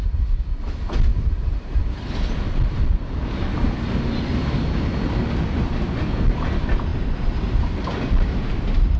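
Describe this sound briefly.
Freight train cars rolling past close by, wheels clicking over the rail joints over a steady low rumble.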